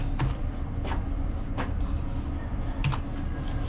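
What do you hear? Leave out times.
Computer keyboard keys pressed one at a time while a password is typed.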